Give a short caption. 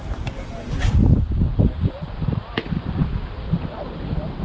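Outdoor ballfield sound of distant players' voices, with low rumbling gusts on the microphone and a few sharp clicks.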